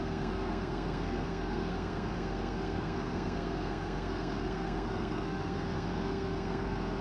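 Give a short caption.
1942 Caterpillar D2's two-cylinder gasoline pony engine running steadily.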